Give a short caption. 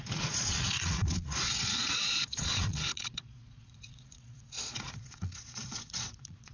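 Irregular scraping and rustling with scattered clicks as a phone and arm rub against the foam blocks and fiberglass inside a sailboat hull.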